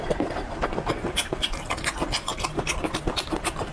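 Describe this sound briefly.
Close-miked mouth sounds of sea snails in sauce being sucked out of their shells.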